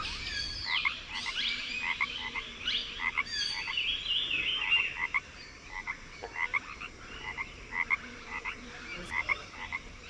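A chorus of frogs croaking, many short calls repeating a few times a second, with some higher sweeping calls among them; it fades out near the end.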